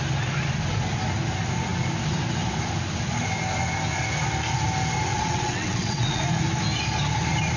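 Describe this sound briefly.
Potato chips deep-frying in hot oil in steel fryer pots: a steady bubbling sizzle over a continuous low rumble.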